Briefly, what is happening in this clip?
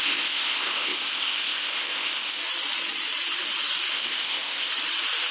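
Sliced potatoes sizzling in hot mustard oil in a kadhai as they are stirred with a wooden spatula.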